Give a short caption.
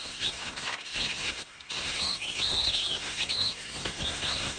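Homelite XL chainsaw cutting up a felled tree, heard as sped-up time-lapse audio: the engine's revving turns into a string of high, wavering squeals that rise and fall rapidly.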